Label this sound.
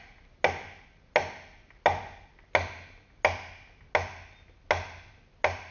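hammer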